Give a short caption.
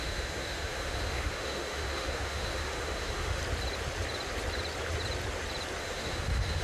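Night insects chirping in a steady pulsing rhythm over a low rumble.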